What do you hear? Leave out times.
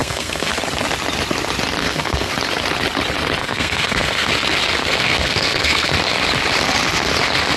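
Steady rain falling on plastic roof sheeting and wet ground, a dense spread of small drop ticks.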